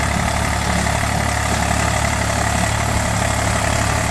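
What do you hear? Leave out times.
Eicher 485 tractor's diesel engine running steadily under load while driving a rotavator through a flooded paddy field, puddling the soil for rice planting.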